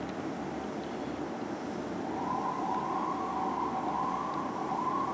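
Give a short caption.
Fire engine siren wavering up and down.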